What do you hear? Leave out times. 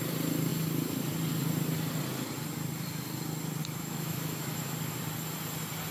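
Steady low hum of a distant motor running.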